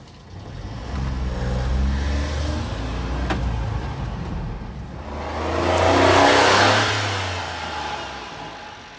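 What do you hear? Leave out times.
1996 Honda Acty mini truck's small three-cylinder engine running, heard from inside the cab, its pitch stepping up and down a few times as it is revved.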